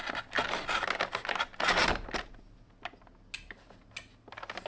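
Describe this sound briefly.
Paper wrapping being torn and peeled off a cardboard trading-card box: bursts of tearing, crinkling and scratchy rustling with quiet gaps between.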